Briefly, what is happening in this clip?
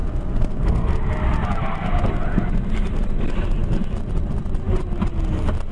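A car on the move: loud, steady engine and road rumble.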